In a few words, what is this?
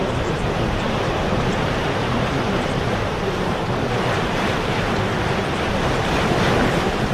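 ocean waves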